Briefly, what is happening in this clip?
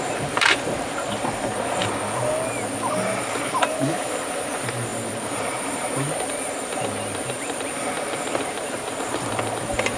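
Steady high-pitched chirring of insects in a marsh.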